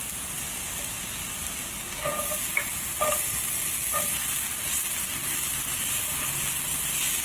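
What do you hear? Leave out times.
Minced garlic sizzling in hot oil in a frying pan as it is stirred with a silicone spatula.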